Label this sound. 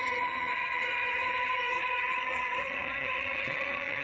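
tone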